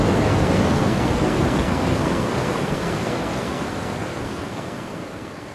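Ocean surf washing onto a sandy beach: an even rush of small breaking waves that fades out steadily toward the end.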